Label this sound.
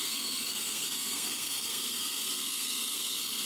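helicopter turbine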